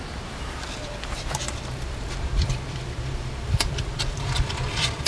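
Dry wood shavings being handled and lit inside a metal charcoal kiln: scattered small clicks and rustles over a low steady rumble, with one sharper click about three and a half seconds in.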